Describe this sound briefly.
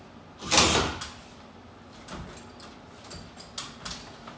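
A drill driving drywall screws up through a ceiling sheet, in three short bursts, with small knocks and clicks of handling in between.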